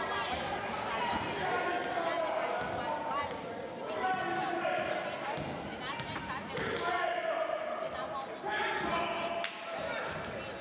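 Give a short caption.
Voices of players and spectators calling and chattering through a youth basketball game in a gym, with a basketball bouncing on the hardwood floor now and then.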